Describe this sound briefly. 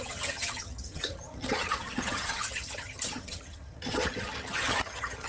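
Water sloshing and splashing in a metal basin as chicken pieces are washed by hand, with irregular small splashes as they are lifted and dropped back.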